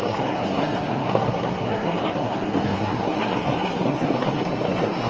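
Narrow-gauge railway carriage running along the line, heard from aboard: a steady rumble of wheels on the track with scattered short clicks and clatter.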